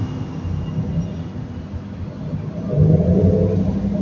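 Low rumble of a vehicle engine on the street, growing louder about three seconds in.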